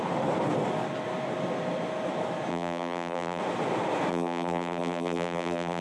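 Running sound of a JR Kyushu 303 series electric train (Toyo IGBT VVVF inverter) heard inside the motor car: a continuous rumble of wheels on rail, with a steady whine coming in about half a second in.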